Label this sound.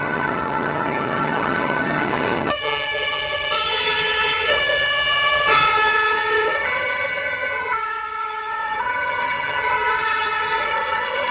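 siren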